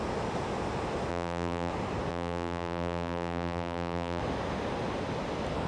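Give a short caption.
Sea surf washing onto a sandy beach, heard as a steady, unbroken rush of noise.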